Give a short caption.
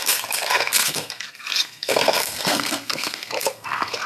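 Cardboard and paper packaging of a webcam box being handled and pulled apart: crinkling, rustling and tearing with many small clicks and scrapes.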